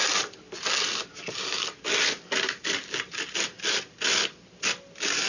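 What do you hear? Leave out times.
Pieces of paper scraped again and again across a plastic garbage bag, sweeping loose glitter together.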